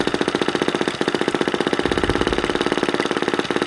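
Small split-cycle two-stroke model engine running under its own power, firing in a fast, even popping rhythm of about ten beats a second, with two brief falters. It has just caught after adjustment of its air intake valve, which the owner finds super critical.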